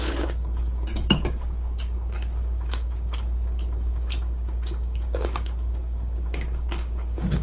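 Close-miked eating sounds: chewing and mouth smacks with scattered short sharp clicks, one louder click about a second in, over a steady low hum.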